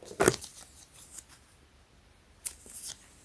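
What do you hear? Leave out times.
Scattered light clicks and rustles of a smartwatch with a metal link bracelet being turned over in the fingers.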